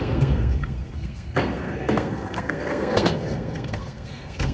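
Skateboard wheels rolling over concrete and ramp surfaces with a low rumble. A few sharp knocks of the board hitting the ground come about every second and a half.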